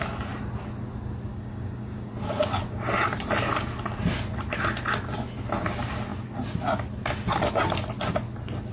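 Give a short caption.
Scattered small clicks and taps of hard plastic as a Transformers Generations Skullgrin action figure is posed by hand, its limbs and pickaxe being adjusted, over a low steady hum.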